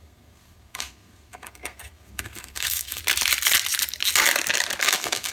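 Foil Yu-Gi-Oh! booster pack wrapper crinkling as it is handled and torn open: a few faint clicks, then a dense run of crackles from about two seconds in, and one more short burst near the end.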